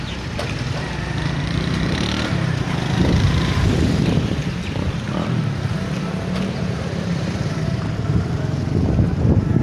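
Vehicle engine and road noise from riding along a busy city road, a steady low rumble.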